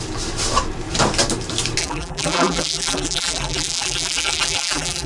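Crinkling and tearing of a gold foil trading-card pack wrapper being pulled open by hand: irregular crackling rustles, a few louder tears among them.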